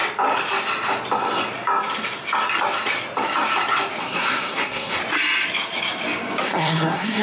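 Pepper and onion being ground by hand in a ridged earthenware grinding bowl: a steady, irregular run of scraping and knocking against the clay.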